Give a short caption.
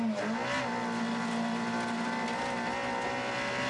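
Race-prepared VW Golf GTI 2.0-litre eight-valve four-cylinder engine heard from inside the cabin, revving hard through the gears.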